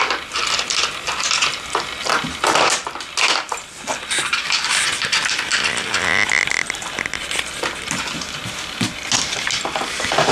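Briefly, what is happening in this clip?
Hard plastic pieces of a dog treat puzzle board clacking and knocking as a dog noses and paws at its pegs and drawers on a wooden floor: irregular clicks and clatters.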